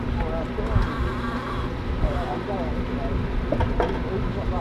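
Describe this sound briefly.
Indistinct chatter of people talking over a steady low hum, with a few small clicks.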